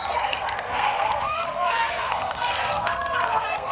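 Several men's voices on a football field calling and talking over one another with no single clear speaker, with scattered short clicks.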